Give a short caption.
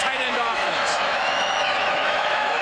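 Large stadium crowd noise.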